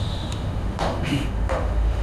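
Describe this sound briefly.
A few sharp taps of a stylus on an interactive display board as writing is added, over a steady low hum.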